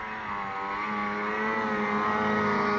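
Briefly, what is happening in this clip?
Ski-Doo Mach Z 1000 SDI snowmobile's two-stroke twin engine running under throttle in deep powder, its pitch wavering up and down.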